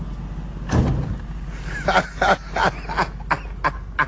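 A dog barking in a quick run of short, sharp barks, about three a second, starting about two seconds in. A single heavier thump comes about a second in.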